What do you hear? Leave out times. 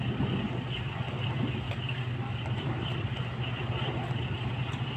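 Passenger train running, heard from inside a carriage, with a steady low rumble and the locomotive horn sounding.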